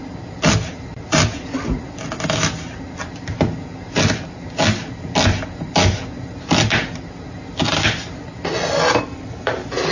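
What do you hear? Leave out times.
Kitchen knife cutting tomato and red onion on a plastic chopping board: a series of sharp, irregular knocks of the blade hitting the board, mixed with scraping and rubbing sounds.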